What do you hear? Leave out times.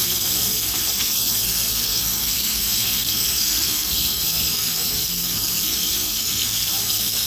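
Green peppers sizzling steadily in a hot frying pan.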